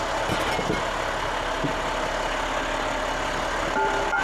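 Cast-iron catch basin grate being levered off its drain with a hawkbill sledgehammer: a few light knocks early, then two sharp clanks with a metallic ring about four seconds in as the grate shifts off the rim. A vacuum truck's engine idles steadily underneath.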